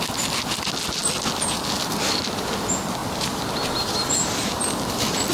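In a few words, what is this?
footsteps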